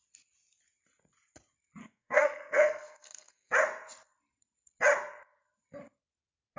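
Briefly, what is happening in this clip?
Cadaver dog barking, about a dozen loud barks, singly and in pairs with short pauses between. The handler takes the barking as the dog telling him there is scent here, too diffused for it to pinpoint.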